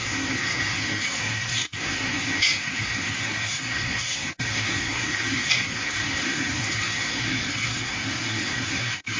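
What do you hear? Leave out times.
Steady hum and hiss of a running circulating pump and the water in its pipework, with water trickling from a drained pump strainer housing and a few light metallic clicks of a wrench on the strainer cover bolts. The sound drops out briefly several times.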